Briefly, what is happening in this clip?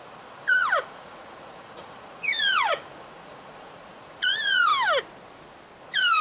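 Hunter's elk call imitating cow elk.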